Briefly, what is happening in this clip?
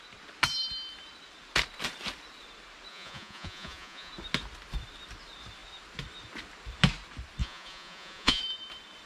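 Machete chopping wood.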